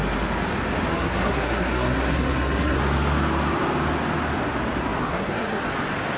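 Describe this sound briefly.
Fukui Railway 200 series electric railcar running along street track.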